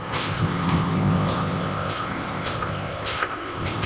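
A steady low mechanical hum, like an engine running, with short scuffing steps at a walking pace over it, about every half second.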